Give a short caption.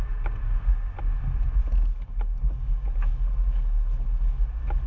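Off-road 4x4's engine running under load, heard from on board, as it drives over rough ground.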